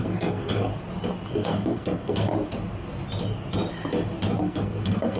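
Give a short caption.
Metal spoon stirring mango paste into agar-agar liquid in a stainless steel bowl, scraping and clinking irregularly against the sides.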